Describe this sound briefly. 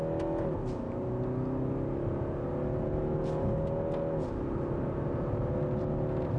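BMW X5 25d's 2.0-litre TwinPower Turbo four-cylinder diesel accelerating, heard from inside the cabin.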